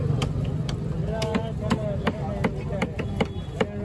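Cleaver chopping a trevally fillet into chunks on a wooden log chopping block: a run of about ten sharp chops, roughly two or three a second, unevenly spaced.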